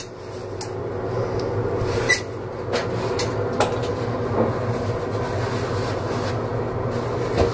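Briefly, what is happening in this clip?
A steady low mechanical hum.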